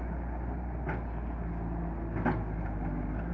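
Hyundai wheeled excavator's diesel engine running steadily while the machine climbs a dirt mound, with three sharp knocks about a second and a half apart.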